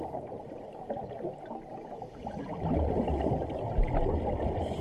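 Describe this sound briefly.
Scuba diver breathing through a regulator underwater.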